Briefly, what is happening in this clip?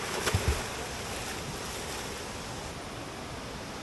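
Steady rush of flowing water, loud and even.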